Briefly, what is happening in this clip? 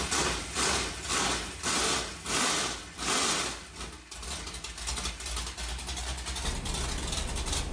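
Dirt-track pro stock race car engine running hard on the track.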